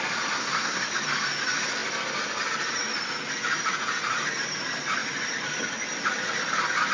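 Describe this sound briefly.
Model railway train running around curved track.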